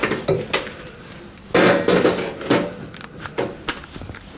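Clatter of hard objects being handled: a string of sharp knocks and clinks, the loudest a little under two seconds in.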